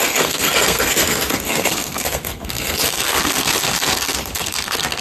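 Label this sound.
squeaky toy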